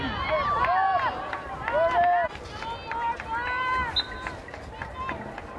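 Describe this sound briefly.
Several voices shouting and calling out at once during a soccer game, short high calls overlapping one another.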